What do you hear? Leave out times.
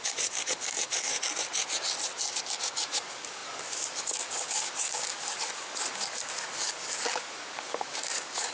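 A wooden stick scraping and gouging charred wood out of a fire-burnt hollow in a log round, loosening the charcoal to clean out and deepen the bowl.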